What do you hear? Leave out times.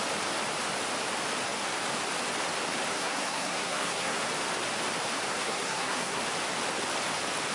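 Mountain stream swollen with snowmelt, rushing over small waterfalls: a steady, unbroken rush of water.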